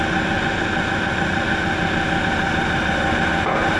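Forklift engine running steadily while it lifts a load on chains. One short knock about three and a half seconds in.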